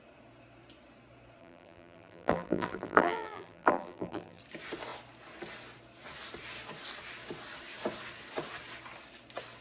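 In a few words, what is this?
spatula stirring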